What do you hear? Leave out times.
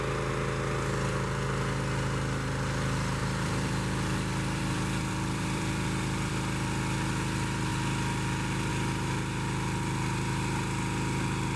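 Small engine of a hydraulic power pack running steadily under load, driving a hydraulic roller screed through its hose.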